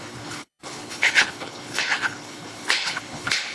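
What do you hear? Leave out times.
Kitchen knife chopping pickles on a plastic cutting board.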